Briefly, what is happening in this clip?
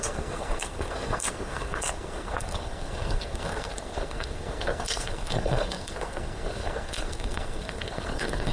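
Close-up sound of a person eating by hand: chewing and biting into rice and curried chicken and mutton.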